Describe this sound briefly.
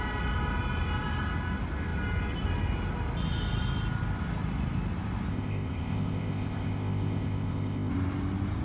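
Road traffic at a busy city intersection: cars and motorcycles passing with a steady engine and tyre rumble, and scattered short horn toots.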